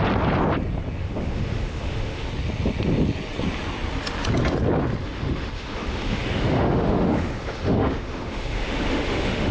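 Wind buffeting the microphone during a fast mountain-bike descent, with bike tyres rolling on a dirt trail. The rush swells and eases several times, with a brief run of clicks about four and a half seconds in.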